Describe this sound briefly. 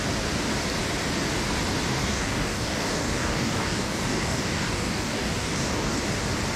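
Water pouring over a low river weir: a steady, even rushing noise.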